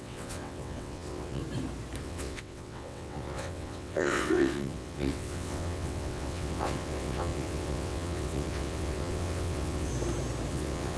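A single cough about three and a half seconds in, over steady room noise with a low hum that slowly grows louder and a few faint clicks.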